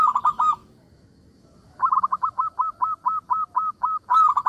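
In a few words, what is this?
zebra dove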